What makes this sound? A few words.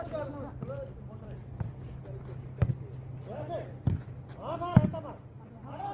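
volleyball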